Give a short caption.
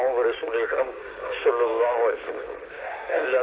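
Speech: a man's voice talking, thin and narrow-band like a telephone or radio line.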